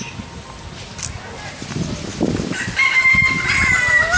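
A rooster crowing once, a long call of about two seconds starting past the middle, its pitch dropping to a lower held note for the final part.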